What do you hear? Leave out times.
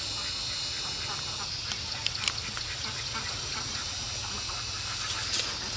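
Animal calls over a steady low hum.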